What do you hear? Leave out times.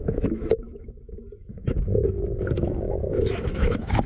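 Underwater noise heard through the camera: bubbling and rumbling with scraping and many short knocks.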